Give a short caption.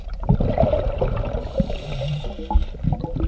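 Scuba regulator breathing heard underwater.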